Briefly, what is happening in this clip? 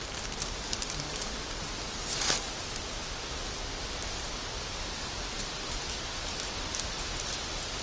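A steady outdoor hiss of leaves and vegetation, with scattered snaps and rustles of someone moving through dense undergrowth.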